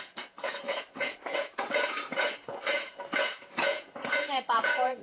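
Small stainless-steel toy pots and lids clinking and clattering as they are handled, many quick metallic clinks with a little ringing. A child's voice comes in briefly near the end.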